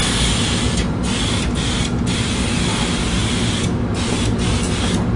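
Sprayer hissing as gold colour stain is sprayed onto a concrete floor, the hiss breaking off briefly several times, with a longer break near the end.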